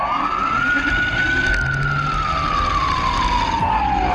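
Police siren wailing: one slow cycle that rises quickly in pitch over about a second and a half, then falls slowly through the rest.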